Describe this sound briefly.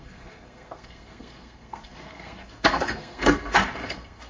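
Interior door being opened by its round knob.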